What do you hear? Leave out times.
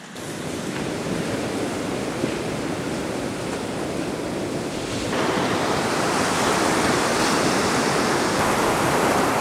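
A tent door zipper pulled open briefly.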